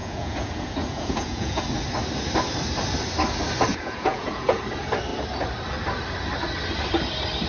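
Steam-hauled passenger train rolling past: its wheels click and clack irregularly over rail joints, over a steady hiss of steam.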